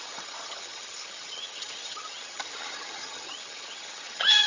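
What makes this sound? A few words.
rabbit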